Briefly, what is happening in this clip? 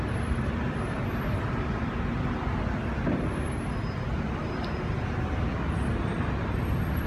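Steady low rumble of road traffic, with a vehicle engine running nearby.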